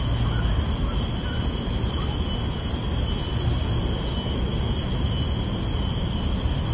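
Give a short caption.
Steady insect chorus: continuous high-pitched trilling at several pitches at once, over a low rumble.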